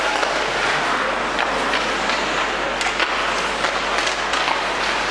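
Ice hockey skates scraping and carving on the rink ice, with several sharp clicks of sticks on the puck, over a steady arena noise.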